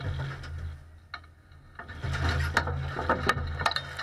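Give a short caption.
An engine running unevenly, heard from inside a compact race car's caged cockpit.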